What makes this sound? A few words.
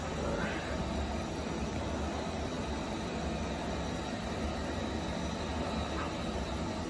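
room tone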